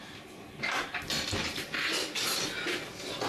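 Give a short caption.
Dishes and utensils clinking and knocking: a run of short clatters against china.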